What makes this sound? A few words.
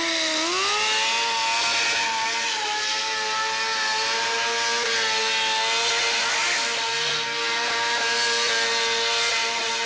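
motorcycle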